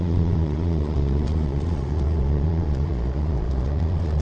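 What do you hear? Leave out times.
Steady low drone of a vehicle's engine and tyres on the road, heard from inside the cabin while driving.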